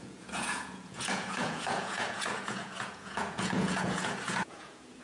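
A hand beating a thick flour-and-cornflour batter in a stainless steel bowl: rhythmic wet slaps, about four a second, that stop about four and a half seconds in.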